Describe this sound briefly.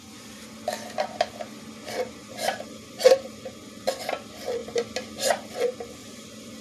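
Wooden spoon scraping pie filling from a can and spreading it over fruit in a foil-lined Dutch oven: a steady run of short wet scrapes and taps.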